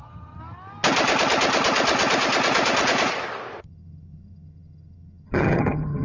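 Norinco AK-47 in 7.62x39 bump-fired with a Slidefire stock, letting off a fast, evenly spaced string of shots about half a second in that lasts roughly two seconds. After a short pause, more rapid fire comes in a series of short bursts with brief breaks between them, sounding duller.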